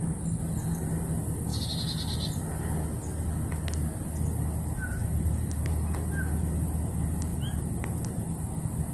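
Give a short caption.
Short, faint cat meows now and then, from cats up a tree where a kitten is stuck, over a steady low hum.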